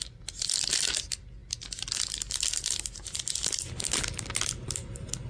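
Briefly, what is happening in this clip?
Plastic ice cream bar wrapper being torn open and crinkled by hand.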